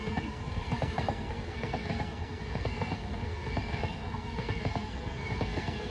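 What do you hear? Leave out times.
Avanti West Coast passenger train running past at speed: wheels clattering over the rails under a steady rumble, with a steady high whine above.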